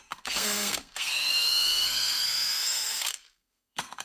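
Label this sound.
cordless drill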